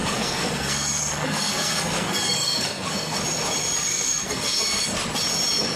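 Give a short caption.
Two coupled CrossCountry Class 220 Voyager diesel trains pulling away over curved pointwork, their wheels squealing in high steady tones over the rumble and clicking of the wheels over the rail joints.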